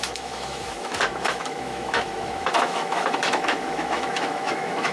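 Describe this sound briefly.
Scattered light clicks and knocks of a square optical audio cable plug being handled and fitted into the optical port on the back of a TV, over a steady electrical hum.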